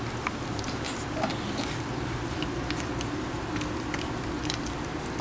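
Persian kitten and Shih tzu puppy mouthing and licking at each other: scattered small wet clicks and soft rustles of fur, the sharpest just after the start, over a steady low hum.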